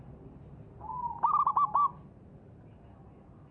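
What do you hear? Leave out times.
Local zebra dove (perkutut) cooing: about a dozen phrases with short pauses between them.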